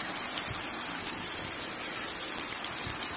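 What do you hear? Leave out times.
Marinated fish pieces sizzling as they shallow-fry in a little hot oil in a kadai.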